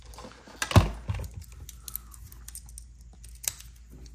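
Small plastic clicks and taps from handling a toy RC car's pistol-grip transmitter and its batteries, with one louder knock about a second in.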